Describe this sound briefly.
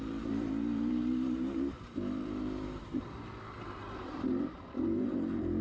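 Dirt bike engine running under load on rough singletrack.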